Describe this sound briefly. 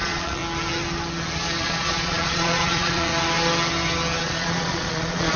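OMPHOBBY M2 electric micro RC helicopter's direct-drive rotors whining at a steady speed.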